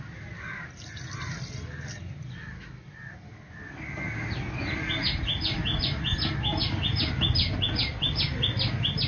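A bird calling over and over, a fast run of short high chirps at about four a second from about four and a half seconds in, over a low steady rumble that rises about three and a half seconds in.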